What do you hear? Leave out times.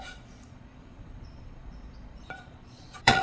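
Wooden spoon knocking and scraping against a bowl while scooping meat sauce: a few light ringing clinks.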